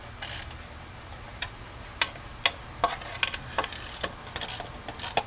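Metal hand tools clicking and clinking against engine parts: a string of irregular sharp clicks, with a few short scrapes mixed in.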